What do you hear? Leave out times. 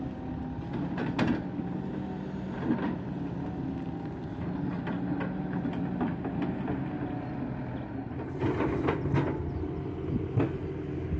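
Kato HD512E tracked excavator's diesel engine running steadily under working load.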